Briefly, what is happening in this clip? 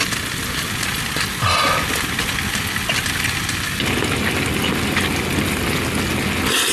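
A person slurping noodles from a steel bowl.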